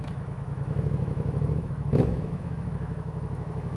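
2015 Yamaha MT-07's 689 cc parallel-twin engine, fitted with a full Leo Vince exhaust, running steadily at low revs as the bike rolls slowly. A single spoken word about halfway through.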